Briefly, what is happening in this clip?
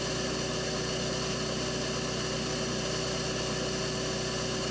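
Bee vacuum's motor running steadily with a high whine, honeybees being sucked up through its hose.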